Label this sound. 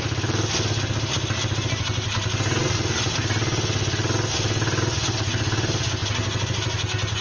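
motorcycle engine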